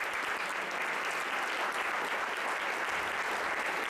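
Audience applauding: clapping breaks out abruptly a moment in and holds steady.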